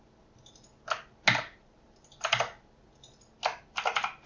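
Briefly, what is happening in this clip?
Typing on a computer keyboard.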